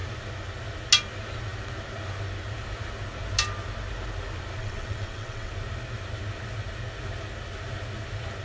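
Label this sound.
gas stove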